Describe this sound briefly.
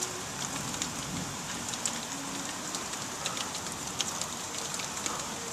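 Steady rain falling, with the pattering of individual drops.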